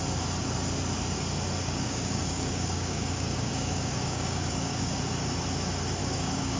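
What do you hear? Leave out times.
An engine running steadily: a constant low hum with a steady high whine above it.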